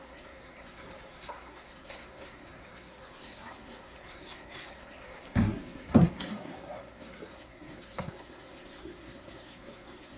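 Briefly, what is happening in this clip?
Hand-washing dishes at a kitchen sink: tap water running steadily.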